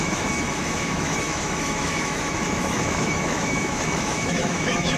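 Self-propelled combine harvester driving along a road, its engine and machinery running steadily, heard from on top of the machine.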